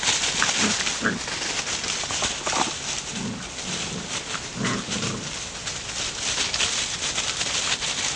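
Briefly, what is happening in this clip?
Puppies scampering and play-wrestling through dry fallen leaves: continuous crackling leaf rustle.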